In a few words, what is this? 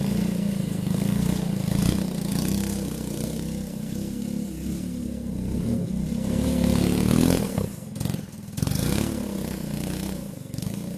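go-kart engine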